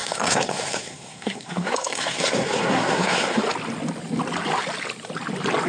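Sharp knocks and clatter of handling inside a fishing kayak, with plastic gear bags rustling, in the first couple of seconds. A steady rustling swish follows as the kayak moves.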